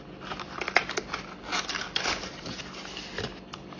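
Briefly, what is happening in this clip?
Cardboard Crayola 96-count crayon box being handled and turned.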